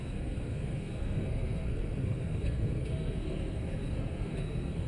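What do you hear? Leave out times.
Steady low rumble and hiss inside an Airbus A320 cockpit as the airliner taxis.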